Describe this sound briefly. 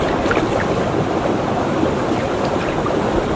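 Stream water running steadily.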